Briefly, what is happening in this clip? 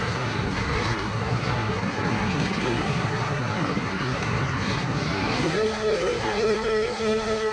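Electric motor and propeller of a Firebird Stratos RC airplane, heard from its onboard camera.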